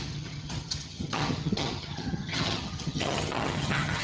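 Irregular knocks and clattering from demolition work on a roof and walls, several impacts a second in uneven bursts, busiest in the last second.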